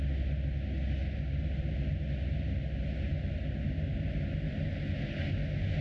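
A car driving along: a steady low rumble with a hiss of tyre and wind noise.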